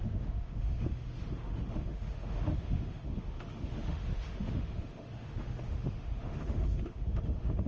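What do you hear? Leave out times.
Wind buffeting the microphone and water sloshing against a small boat's hull at sea, with a faint, slightly wavering whine underneath and a few light clicks.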